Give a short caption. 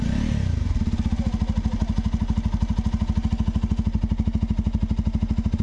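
Bajaj Pulsar F250's single-cylinder engine idling steadily, heard at its twin-outlet silencer, with a few short throttle blips.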